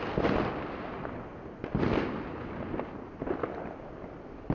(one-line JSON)
{"title": "Bulharská street, Brno town, Czech Republic - New Years fireworks in Brno", "date": "2014-01-01 00:10:00", "description": "Binaural recording of a festive event on a street. Soundman OKM II Classic microphones.\nListen using decent headphones.", "latitude": "49.23", "longitude": "16.59", "altitude": "239", "timezone": "Europe/Prague"}